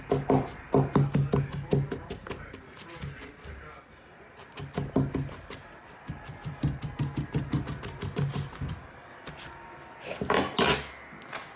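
A metal fork tapping and scraping against a plate through kinetic sand in quick runs of clicks. Near the end there is a single louder knock.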